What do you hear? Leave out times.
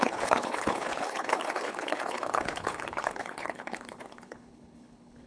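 Large crowd applauding.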